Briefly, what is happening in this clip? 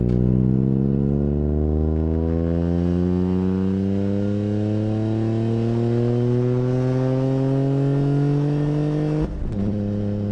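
BMW E46 M3's S54 inline-six pulling under slow acceleration.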